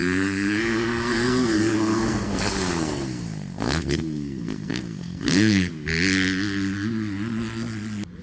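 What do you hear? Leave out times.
Honda motocross bike's four-stroke engine revving on the track.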